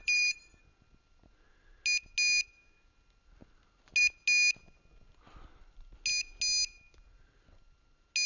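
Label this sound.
beeper collar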